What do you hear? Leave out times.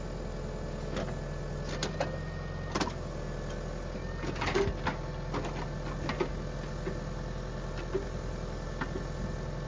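John Deere 6300 tractor's four-cylinder diesel engine running steadily while it powers a rear-mounted backhoe. Scattered clanks and knocks come from the backhoe's boom and bucket as it digs and moves dirt.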